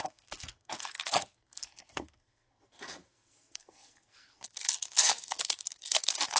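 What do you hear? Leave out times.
Plastic shrink wrap crinkling and tearing as a sealed hockey card hobby box is unwrapped and opened, in a quick run of rustles and rips.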